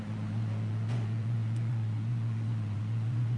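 1999 Ford Mustang GT's 4.6-litre V8 idling with a steady low hum, running smoothly on fresh spark plugs and wires after coming in running rough.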